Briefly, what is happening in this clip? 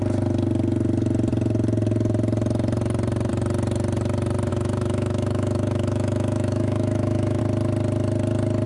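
Yamaha TimberWolf ATV's single-cylinder four-stroke engine running under way, loud through a rusting muffler.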